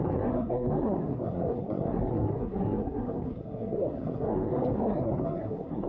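Wind buffeting the microphone outdoors, a steady low rush, with faint voices briefly in the background about three and a half and four and a half seconds in.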